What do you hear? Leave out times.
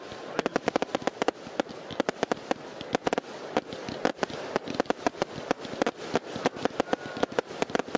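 Fireworks batteries firing a dense barrage.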